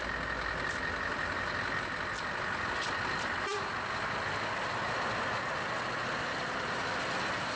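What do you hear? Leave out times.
Heavy show trucks running and driving slowly past.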